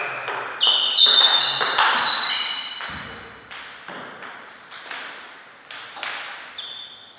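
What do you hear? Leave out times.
Table tennis rallies: the ball clicking off paddles and the table in quick succession, each hit with a short ringing echo, with brief pauses between points.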